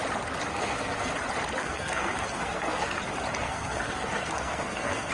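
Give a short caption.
Steady rush of a fast-flowing river current, a continuous even hiss of moving water.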